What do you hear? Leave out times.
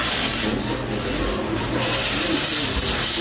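Disposable plastic glove rustling and crinkling as it is pulled onto the hands, fairly quiet.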